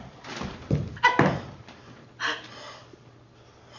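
A few heavy thumps of running footsteps on a stage floor, the loudest about a second in with another just after.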